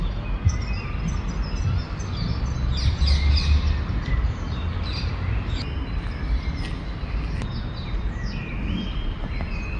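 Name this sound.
bird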